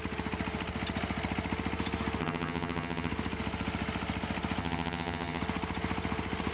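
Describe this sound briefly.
Yanmar walking tractor's single-cylinder diesel engine running steadily while driving, with a constant whine over the engine note.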